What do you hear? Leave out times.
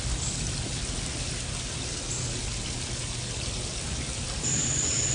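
Steady outdoor background hiss.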